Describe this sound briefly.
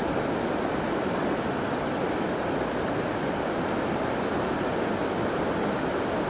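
Steady rushing of a flowing hill stream, an even continuous water noise with no breaks.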